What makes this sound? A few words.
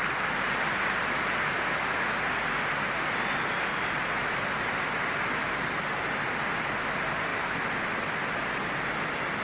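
crowd applause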